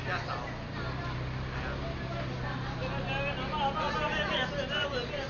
Zhongxing Rd., Banqiao Dist., New Taipei City - Walking un the traditional market
Walking in the traditional market
Sony PCM D50+ Soundman OKM II
17 June 2012, 07:55